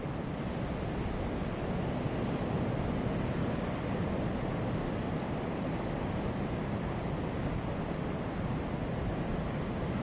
Waterfront Park, Sound of the waves, The weather is very hot
Zoom H2n MS +XY
Taitung County, Taiwan, 6 September 2014